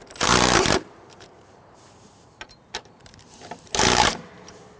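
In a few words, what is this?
impact driver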